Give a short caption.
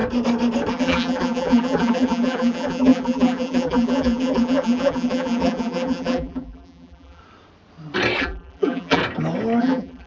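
Flat hand file rasping on buffalo horn clamped in a metal bench vise, opening up the gap inside the curled nose of a walking-stick handle. Two long runs of quick strokes with shorter bursts between, and a steady low ringing tone that sounds only while the filing runs.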